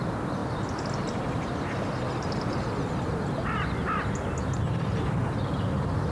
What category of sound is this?
Soundscapes > Urban